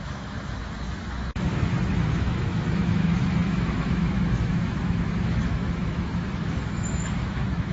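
Outdoor background noise: a steady low rumble with no distinct events, broken by a momentary dropout about one and a half seconds in where the recording cuts, and a little louder after it.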